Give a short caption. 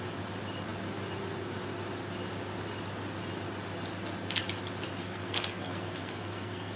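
Steady low hum and faint hiss of room background noise, like a running fan.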